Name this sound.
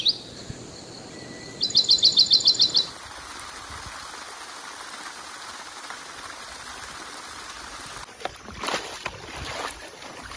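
bird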